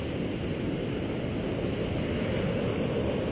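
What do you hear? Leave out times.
Whitewater river rushing over granite at the lip of a waterfall, a steady roar that grows louder as the water comes nearer.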